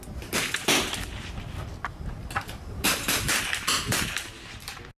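Target rifles firing single shots along an outdoor firing line, crack after crack at uneven intervals, with several shots close together about three seconds in. The sound cuts off abruptly shortly before the end.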